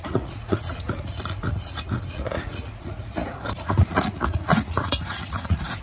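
Blunt flathead screwdriver prying and scraping under the glued edge of a speaker spider where it sits on the basket, making irregular scratching and short scrapes as the glue joint is worked loose little by little.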